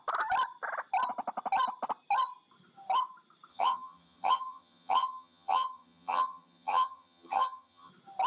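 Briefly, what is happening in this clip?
White-breasted waterhen calling.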